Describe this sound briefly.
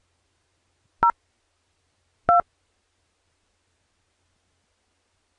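X-Lite softphone keypad tones.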